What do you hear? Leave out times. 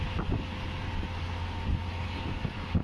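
A DEMU diesel multiple unit running at speed, heard from inside: a steady low engine hum under continuous rail and wind noise.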